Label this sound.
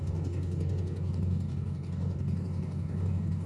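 truck engine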